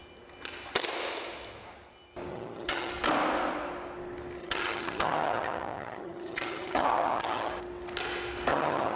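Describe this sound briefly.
Skateboards on smooth concrete during flatground tricks.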